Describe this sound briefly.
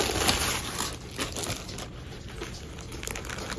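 Rolled diamond painting canvas with its plastic cover film crinkling and rustling as it is handled and unrolled by hand.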